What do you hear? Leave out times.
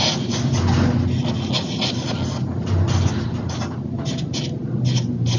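Snowman whiteboard marker's felt tip drawing on paper: scratching and rubbing in strokes, with short pauses between lines.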